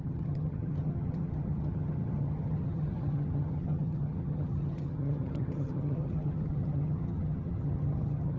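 A car cruising at highway speed, heard inside its cabin: a steady, low rumble of road, tyre and engine noise.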